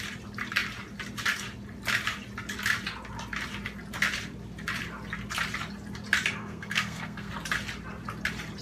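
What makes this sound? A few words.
hand mixing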